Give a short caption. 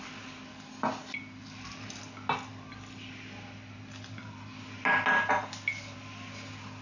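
Metal spoon clinking and scraping against a stainless steel mixing bowl while stirring tapioca-flour dough, with two short bursts of clatter.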